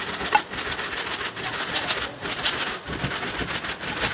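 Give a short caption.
Hand carpentry on softwood battens: irregular knocks and clatter of wood against wood and the floor.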